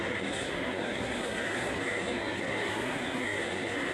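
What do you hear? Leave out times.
Steady rumble of an approaching diesel locomotive and rail traffic.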